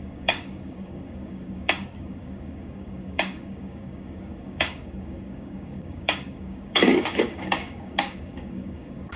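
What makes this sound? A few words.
metronome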